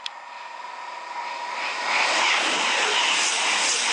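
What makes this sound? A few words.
train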